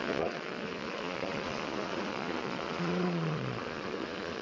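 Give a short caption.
Shallow mountain stream rushing steadily over rocks and stones.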